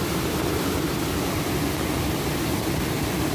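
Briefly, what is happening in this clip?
Floodwater of a river in spate, rushing with a steady, loud roar.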